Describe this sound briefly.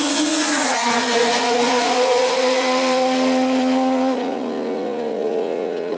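Peugeot 106 hill-climb race car's four-cylinder engine revving hard as the car climbs, its pitch rising through each gear and dropping at the shifts.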